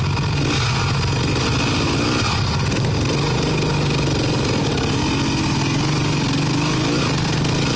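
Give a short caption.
Quad bike (ATV) engine heard from on board while riding a rough dirt trail.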